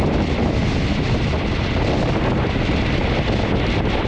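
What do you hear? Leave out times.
Wind rushing over the microphone at the side of a moving train, over the train's steady running noise; a loud, even rush with no breaks.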